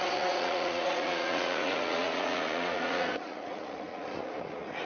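Engines of radio-controlled model biplanes running in flight overhead: a steady engine note that sags slightly in pitch, then falls away sharply about three and a half seconds in.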